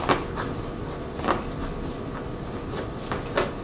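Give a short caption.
Biting and chewing boiled corn on the cob.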